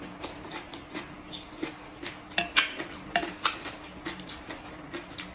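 Close-up eating sounds: wet chewing of papaya salad and sea grapes, and light clicks of wooden chopsticks against a ceramic plate and bowl. They come as irregular small clicks and ticks, a few a second.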